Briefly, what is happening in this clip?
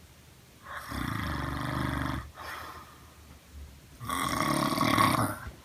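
Snoring.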